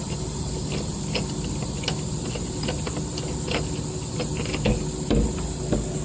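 Steady high-pitched drone of insects, with scattered light clicks and taps and two louder knocks a little after four and a half seconds in, the second with a low thump.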